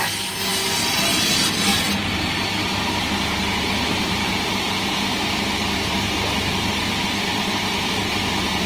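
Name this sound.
table saw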